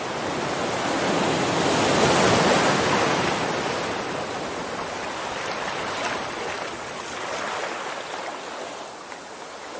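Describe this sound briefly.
Ocean surf.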